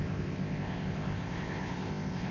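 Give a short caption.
Indonesian diesel-electric locomotive hauling a passenger train, its engine rumbling as it approaches.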